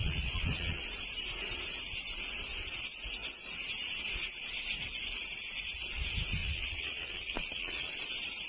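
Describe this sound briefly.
A steady, high-pitched chorus of buzzing insects, with brief low rumbles of wind on the microphone now and then.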